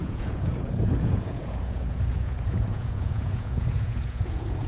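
Wind buffeting the microphone over ocean water sloshing against a boat's hull, with the low steady hum of the boat's engine coming in about one and a half seconds in.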